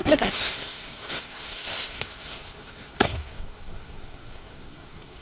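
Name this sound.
hand saw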